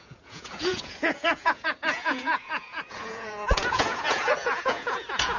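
Several people's voices talking and exclaiming over one another, with a sharp knock about three and a half seconds in.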